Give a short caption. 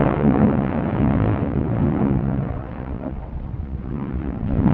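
Stromboli's crater vents erupting: repeated rushing, rumbling surges of gas and ejecta that swell and fade.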